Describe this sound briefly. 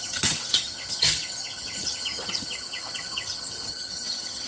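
Footsteps crunching through dry bamboo leaf litter and brushing past undergrowth, in several short bursts, over a steady high drone of insects.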